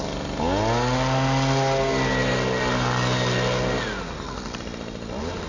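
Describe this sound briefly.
Handheld two-stroke leaf blower running at a low idle.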